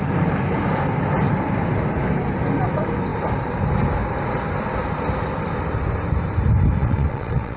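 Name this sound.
bus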